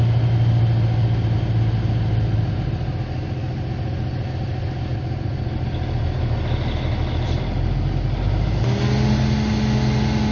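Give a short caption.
Caterpillar 3406B inline-six turbo diesel of a Freightliner dump truck running steadily.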